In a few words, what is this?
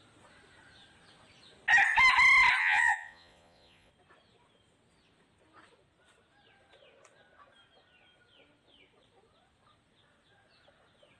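rooster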